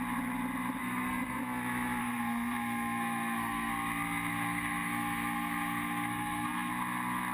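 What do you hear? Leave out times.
Onboard sound of a twin-cylinder Minitwin race motorcycle at race pace, the engine note rising and falling as it is ridden hard.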